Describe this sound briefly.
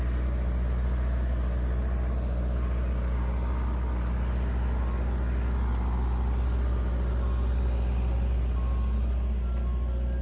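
Soft-serve ice cream truck's engine running close by at low speed, a steady low drone.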